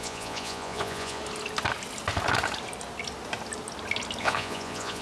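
Old CVT fluid trickling and dripping out of the open drain plug of a Nissan Murano Z51's transmission pan as it drains. A few sharp clicks cut in, the loudest about one and a half seconds in.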